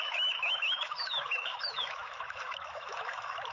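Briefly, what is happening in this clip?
Steady trickling water.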